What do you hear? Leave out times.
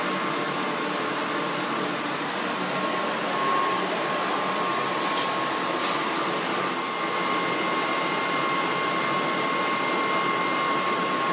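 Foundry melting furnace running with a steady rushing noise and a thin steady whine.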